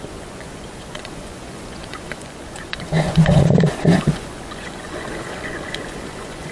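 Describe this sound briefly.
Underwater ambience with faint scattered ticks.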